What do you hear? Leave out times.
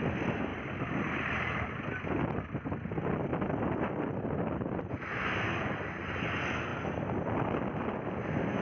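Farm tractors' diesel engines running as the tractors drive past one after another, with heavy wind noise on the microphone.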